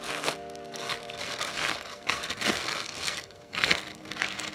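Clear plastic packaging bag crinkling and rustling in several bouts as it is handled and opened.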